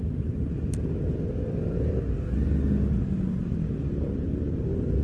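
Several sportbike engines and exhausts running at low speed in a group, including the rider's own Honda CBR250RR. A steady low rumble, with an engine note swelling and rising briefly around the middle.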